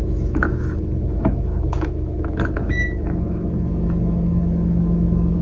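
A few soft clicks of remote-control buttons being pressed, then one short high beep from the Panasonic room air conditioner as it accepts the cooling command, followed by a low steady hum that sets in just after.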